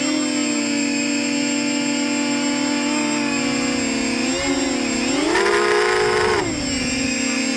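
Versacopter 280 quadcopter's electric motors and propellers whining steadily in flight, picked up by the camera mounted on the drone. About five seconds in, the whine rises in pitch and gets louder for about a second as the throttle goes up, then falls back to its earlier pitch.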